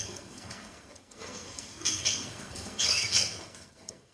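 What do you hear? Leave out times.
Caged canaries giving short, high chirping calls in a handful of separate bursts.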